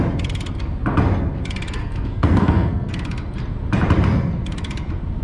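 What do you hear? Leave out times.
Ratchet chain load binder being cranked by its handle to tighten a tie-down chain on a flatbed load.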